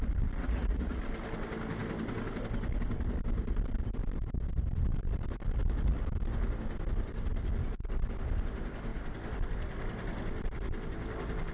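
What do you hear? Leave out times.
Bell AH-1S Cobra attack helicopter's two-bladed main rotor chopping loudly in a fast, continuous beat.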